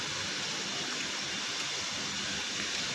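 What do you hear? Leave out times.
Steady rushing noise from the machinery and process equipment of a chemical plant, even and unbroken throughout.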